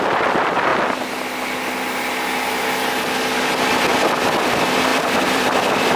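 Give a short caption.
85 hp Evinrude two-stroke outboard running a boat at speed, with wind blowing on the microphone and the rush of water.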